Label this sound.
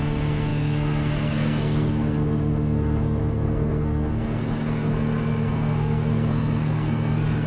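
boat engine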